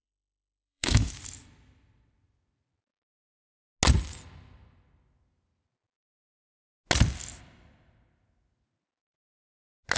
These are series of various flash bulb pop sounds designed by me for the war-themed short film project.
I've decided to create those myself from scratch, because I could not find any proper recordings of those rare vintage flash bulb which were closed lamps that contained a magnesium filament along with oxygen gas that would be ignited and create a significant pop followed by short crackle. Examples and also a reference for these I took from the opening scene of "Watchmen" (film, 2009) directed by Zack Snyder.
Materials from Soundly Pro library.